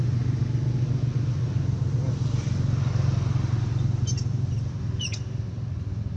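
A motor vehicle engine running steadily, fading away about four and a half seconds in. Two brief high-pitched squeaks come near the end.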